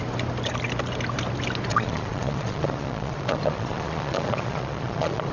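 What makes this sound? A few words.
engine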